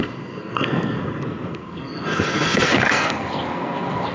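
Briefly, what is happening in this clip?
A 2019 Indian FTR 1200S's V-twin engine idling in neutral.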